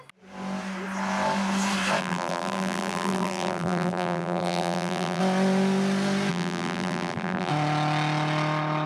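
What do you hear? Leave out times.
Competition cars climbing a slalom hill-climb course at full throttle, heard in three separate passes joined by abrupt edits. Each engine runs at high revs, with sudden drops in pitch at the gear changes.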